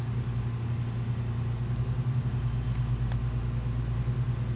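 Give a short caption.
A steady low hum.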